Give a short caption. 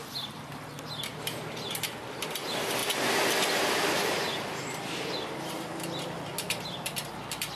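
Spoke wrench turning the nipples of a motorcycle wire-spoke wheel on a truing stand, with quick, irregular metal clicks and ticks as the spokes are tightened.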